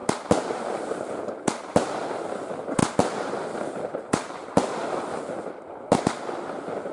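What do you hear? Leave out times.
Blackboxx Knallbär fireworks battery firing.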